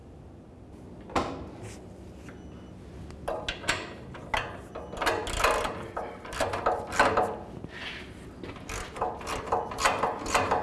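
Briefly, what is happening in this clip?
Ratcheting wrench clicking in several long runs of rapid clicks as a nut is run down on an exhaust flange stud, with metal clinking from the tools and parts.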